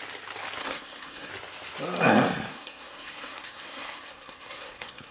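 Paper wrapping rustling and crinkling as a small parcel is unwrapped by hand, with a brief low grunt about two seconds in.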